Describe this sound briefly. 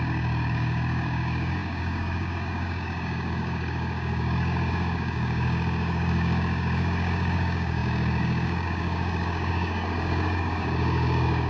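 Massey Ferguson 7250 DI tractor's three-cylinder diesel engine running steadily under load as it pulls a tine cultivator through soil.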